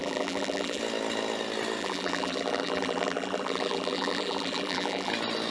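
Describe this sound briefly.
Gas chainsaw cutting through the logs of a log-cabin wall at full throttle.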